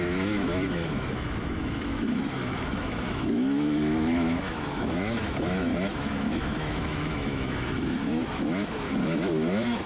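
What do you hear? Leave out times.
2018 Husqvarna TX300 two-stroke single-cylinder dirt bike engine under hard riding, revving up and down continually through the throttle and gear changes.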